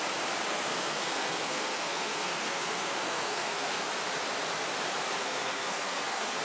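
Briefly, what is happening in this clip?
The steady rush of a flood-swollen, muddy river running in rapids.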